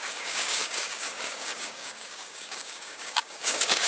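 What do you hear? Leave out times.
A screwdriver and gloved hands scrape and rustle at a worm-drive hose clamp on a tractor's air intake hose.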